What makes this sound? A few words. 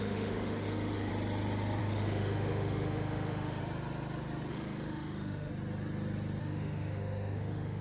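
lawn mower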